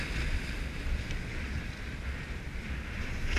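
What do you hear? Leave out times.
Steady hiss of riding down a groomed slope, edges sliding over packed snow, with wind rumbling on the microphone.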